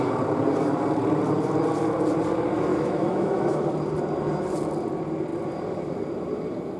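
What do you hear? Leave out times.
MD 520N NOTAR helicopter flying past overhead.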